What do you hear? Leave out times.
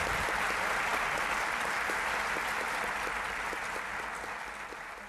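Audience applauding steadily.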